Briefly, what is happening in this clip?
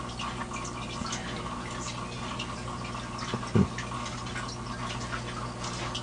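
A tank's water filter running: water trickling and dripping over a steady low hum.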